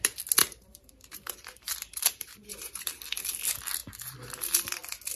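Foil wrapper on a small surprise toy crinkling and tearing as fingers pick at it, in many short, irregular crackles.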